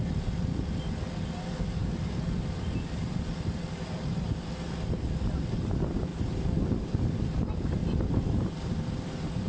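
Water bus engine running with a steady low drone, heard from the open passenger deck and mixed with wind and water noise.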